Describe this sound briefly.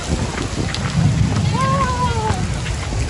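Heavy rain pouring, with many drops pattering close to the phone's microphone.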